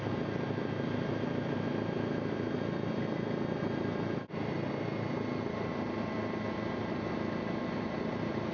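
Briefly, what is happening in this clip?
Helicopter engine and rotor noise heard from inside the cabin: a steady drone with a faint constant whine.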